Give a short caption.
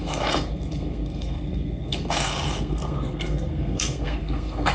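Close-miked eating of boiled crawfish: scattered wet smacks, chews and small cracks of shell.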